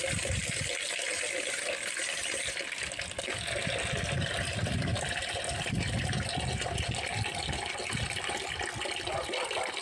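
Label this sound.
water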